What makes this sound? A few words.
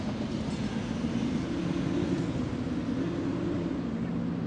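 vehicle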